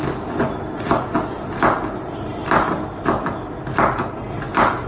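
Knife chopping vegetables, one sharp chop at a time, about one cut a second and unevenly paced.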